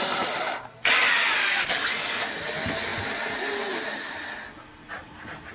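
A loud whirring, motor-like noise that cuts out briefly about a second in, starts again abruptly, and dies away near the end.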